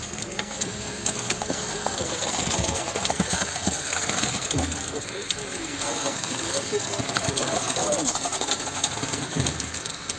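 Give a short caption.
Concrete pump running steadily while concrete pours from its hose into a trench form.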